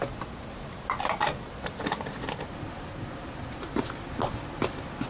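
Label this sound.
water tap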